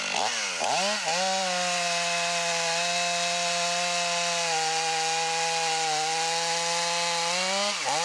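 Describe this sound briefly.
Stihl MS 500i fuel-injected two-stroke chainsaw running at high revs while cutting into a thick beech trunk.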